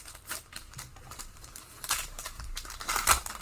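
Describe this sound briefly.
Foil wrapper of a Panini Contenders football card pack being torn open and crinkled in the hands.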